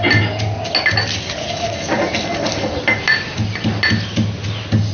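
Metal pestle pounding dry-roasted whole spices and dried red chillies in a metal mortar. The strikes are irregular clinks with a bright metallic ring.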